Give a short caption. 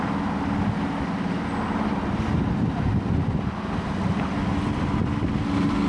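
Fire engine's diesel engine running as the truck pulls out and drives off.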